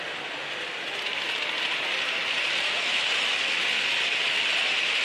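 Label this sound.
model train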